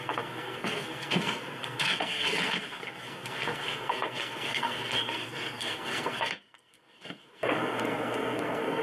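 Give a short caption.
Charcoal forge fire being blown by a hand bellows: a steady rush of air and fire with scattered sharp crackles and clicks.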